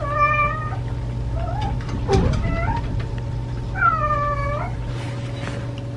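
Kitten meowing four times: two long, high mews with two short ones between them. There is a brief knock about two and a half seconds in, over a steady low hum.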